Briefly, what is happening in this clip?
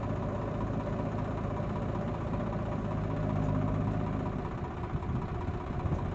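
Tractor diesel engine working under load.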